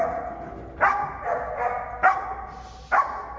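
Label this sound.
dog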